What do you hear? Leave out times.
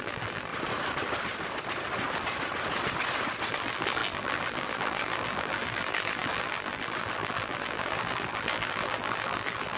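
Two passenger trains passing each other close on adjacent tracks: a steady rushing rattle of the oncoming coaches going by, over the wheel clatter and wind of the train being ridden.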